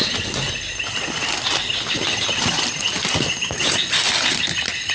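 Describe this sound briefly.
Night insect chorus in tropical forest: steady high trilling from crickets and other insects, with rustling steps through undergrowth.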